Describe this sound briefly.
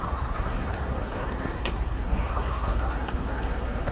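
Water pouring from a samovar tap into small glasses on a metal tray, over a steady low rumble.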